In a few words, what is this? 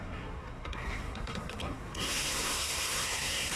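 cordless drill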